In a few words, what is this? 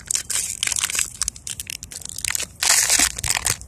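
foil wrapper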